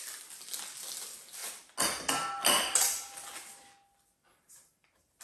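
Screw-on grill legs in a plastic bag being handled and set down: plastic rustling, then a few sharp clinks about two seconds in, one left ringing for about a second and a half.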